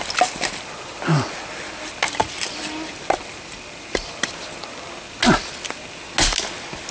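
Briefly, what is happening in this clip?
An axe splitting a dry branch on a wooden chopping stump: about ten sharp chops at irregular intervals.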